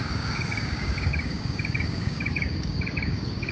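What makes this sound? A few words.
RC plane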